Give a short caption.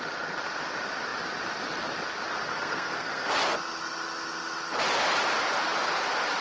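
Weight-shift microlight trike's engine and propeller droning steadily in flight, under heavy wind rush on the microphone. The wind noise swells several times.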